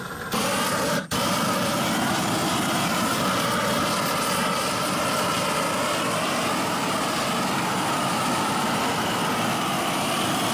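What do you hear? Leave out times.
GrillBlazer GrillGun, a 400,000 BTU handheld propane torch, running with a steady roar as it burns off a grill's cooking grate.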